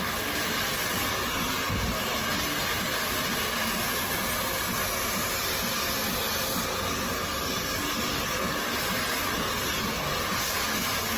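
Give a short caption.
Handheld hair dryer blowing steadily during a round-brush blow-dry.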